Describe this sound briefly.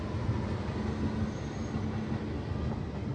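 Indian Railways self-propelled accident relief medical van running on the rails: a steady rumble of engine and wheels with a faint steady hum, slowly fading.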